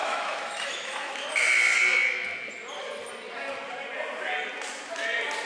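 A basketball being dribbled on a hardwood gym floor amid voices from players and spectators in a large hall. There is one high, held squeak about one and a half seconds in.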